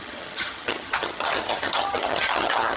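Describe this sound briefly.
A small group of people applauding.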